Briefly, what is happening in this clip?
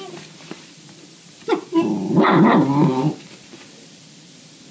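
A dog vocalizing at a rabbit it sees outside.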